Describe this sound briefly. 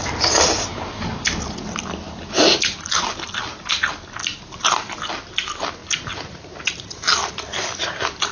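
A person chewing and crunching mouthfuls of spicy seafood instant-noodle salad eaten by hand.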